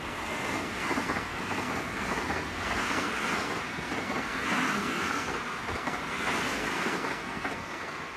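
JR West 223-series electric multiple-unit train passing through the station at high speed without stopping: a loud, steady rush of wheels on rail and air, with a quick regular clatter of wheels over the track in the middle, easing off near the end.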